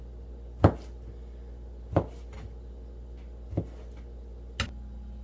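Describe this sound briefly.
Chef's knife slicing Chinese sausage and knocking on a plastic cutting board.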